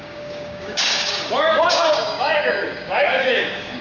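Steel longsword blades clashing twice, a sharp clang about a second in and another just before two seconds, with the steel ringing faintly afterwards.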